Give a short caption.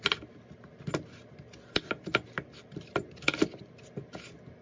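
Kitchen knife cutting peeled apples on a plastic cutting board.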